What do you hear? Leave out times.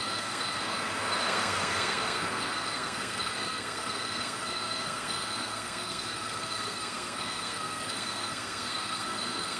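Interior noise of a PAZ 320414-14 city bus on the move: steady engine drone and road noise, swelling a little a few times as it pulls away or speeds up.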